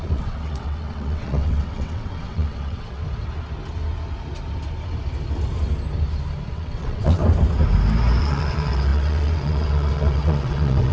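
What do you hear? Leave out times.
Heavy diesel truck engine running, heard from inside a military truck's cab.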